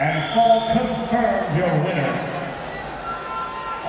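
A man's voice speaking or calling out, the words not made out, over the steady background noise of an arena.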